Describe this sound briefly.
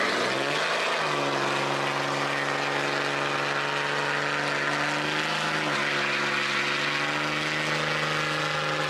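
Lifted diesel pickup doing a burnout.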